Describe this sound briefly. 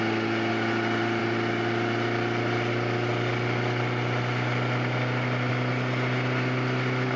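A vehicle's engine running under way.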